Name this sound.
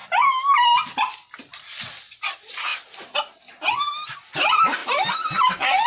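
dog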